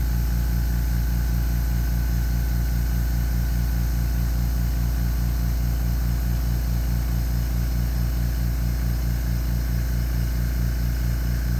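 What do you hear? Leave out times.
Fortress 1-gallon Ultra Quiet oil-free air compressor running continuously as a steady hum with a fast, even pulsing from the pump, while air is drawn off nonstop. The compressor is keeping up with the demand, holding at about 45 PSI.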